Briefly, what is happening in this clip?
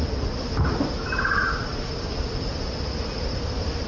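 Steady, high-pitched insect chorus singing without a break.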